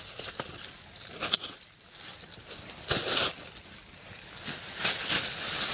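Sleeping-bag fabric rustling and crinkling as a person shifts and slides over in it, in several bursts, the longest near the end.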